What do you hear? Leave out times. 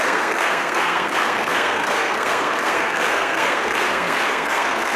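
Audience applauding steadily, a dense, unbroken clapping from many hands.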